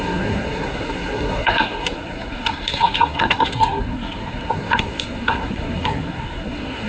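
Wind and road rumble on a bicycle-mounted action camera during a ride, with a run of short, irregular ringing ticks from about two to six seconds in.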